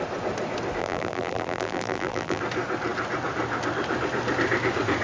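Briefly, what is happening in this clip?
G-scale model freight train rolling past on garden-railroad track.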